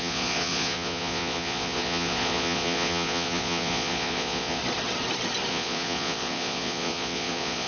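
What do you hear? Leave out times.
Steady workshop machine noise.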